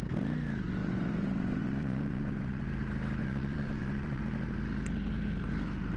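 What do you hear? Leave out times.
Red Ducati sportbike's engine and exhaust heard from the rider's seat, the revs climbing and dropping again and again as it pulls away and shifts through traffic.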